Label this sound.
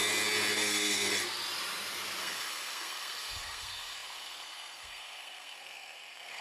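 angle grinder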